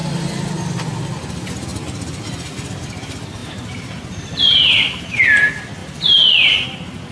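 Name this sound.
animal calls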